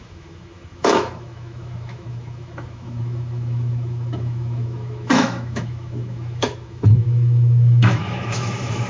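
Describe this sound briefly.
Haier top-load washing machine agitating the wash in a repeating cycle.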